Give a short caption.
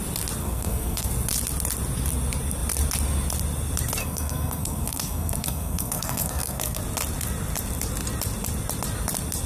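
Popcorn kernels popping in an uncovered frying pan over a gas camping stove.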